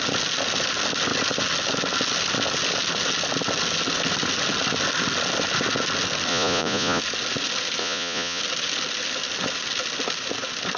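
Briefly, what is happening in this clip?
Heavy rain pelting a car's roof and windscreen, heard from inside the cabin.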